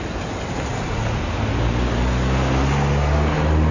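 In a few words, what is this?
train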